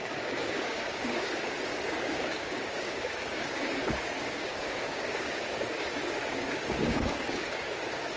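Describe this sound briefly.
Steady rushing of a river's flowing water.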